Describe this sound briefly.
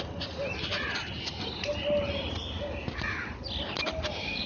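Birds calling over and over in the background, faint.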